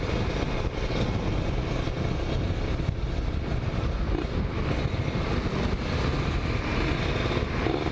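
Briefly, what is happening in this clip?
Motorcycle engine, a Kawasaki Ninja 150 two-stroke single, running at road speed under a heavy rumble of wind on the microphone.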